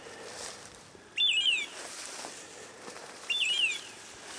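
Bird dog's beeper collar sounding in point mode: a short chirping call of quick falling glides, repeated at an even pace about every two seconds, the signal that the Brittany spaniel is standing on point.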